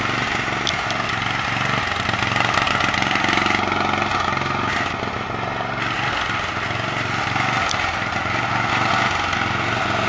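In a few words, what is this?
lawn tractor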